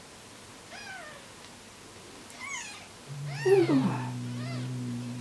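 A newborn British Shorthair kitten mewing about five times in short, high, rising-and-falling squeaks, the loudest about three and a half seconds in, as it is wiped and held in a towel. From about the middle a low steady drone sounds underneath and stops shortly before the end.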